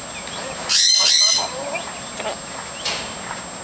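Duyvenbode's lory calling: one loud, harsh call about a second in, lasting half a second, then two shorter, softer chattering calls.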